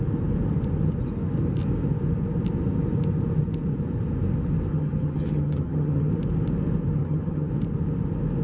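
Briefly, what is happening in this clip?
Airbus A321-231 cabin noise on the descent to land, heard from a window seat over the wing: the steady rumble of its IAE V2500 engines and the rushing air, with a faint steady hum and a few faint ticks.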